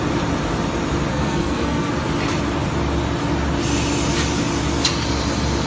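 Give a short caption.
Aluminium profile line machinery running with a steady hum.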